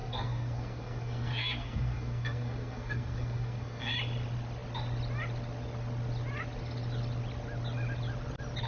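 Wild birds calling in short, scattered chirps and whistled notes, with louder calls about one and a half and three and a half seconds in, over a steady low hum.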